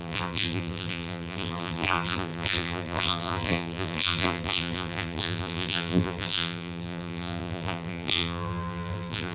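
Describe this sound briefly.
Close-miked eating.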